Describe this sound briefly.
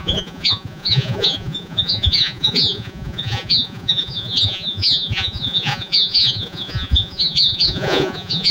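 Caged white-eyes (pleci auriventer) twittering: quick, thin, high chirps almost without pause.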